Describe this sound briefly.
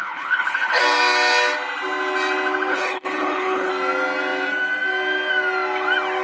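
Several tow-truck sirens sounding at once, a slow rising and falling wail over fast yelping warbles.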